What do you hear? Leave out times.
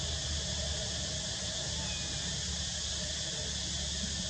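Steady, high-pitched drone of insects such as cicadas or crickets, even throughout, over a low steady rumble.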